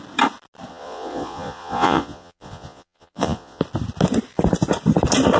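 Scattered light knocks and clicks, coming thicker in the last second and a half, from a phone and a wristwatch being handled against a rolling-ball clock's plastic case.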